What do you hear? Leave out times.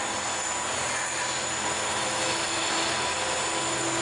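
Diesel-hauled freight train passing at speed.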